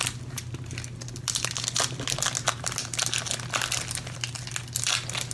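Kit Kat wrapper crinkling and tearing as it is pulled open by hand: a few scattered crackles at first, then a dense run of crackles from about one and a half seconds in.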